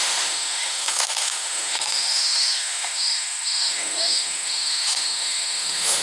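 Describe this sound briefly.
Insects calling in tall grass: a steady high-pitched buzz throughout.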